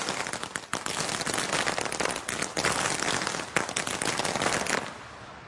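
Feu de joie: a rank of guardsmen firing blank rounds from SAR 21 rifles one after another down the line, a rapid ripple of shots lasting about five seconds, then dying away.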